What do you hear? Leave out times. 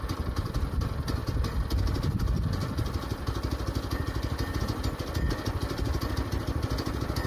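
Small gasoline engine of a Woodland Mills portable band sawmill running steadily, with a rough, rapid firing pulse.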